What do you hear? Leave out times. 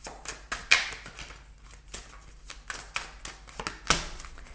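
A deck of tarot cards being shuffled by hand: a run of quick, light card clicks.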